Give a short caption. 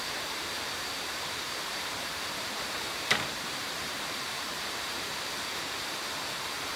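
Steady rush of a small waterfall and stream over rocks.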